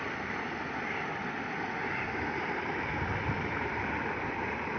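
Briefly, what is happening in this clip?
Steady rush of water spilling over a low rock cascade into a pond.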